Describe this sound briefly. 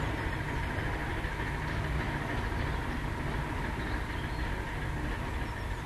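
Class 73 electro-diesel locomotive running on its diesel engine while moving slowly, a steady low rumble with a faint steady whine above it.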